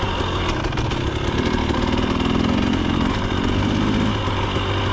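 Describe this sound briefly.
2023 KTM 300 XC two-stroke dirt bike engine running while being ridden on a trail, its pitch rising and falling with the throttle.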